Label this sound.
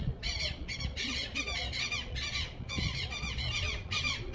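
bird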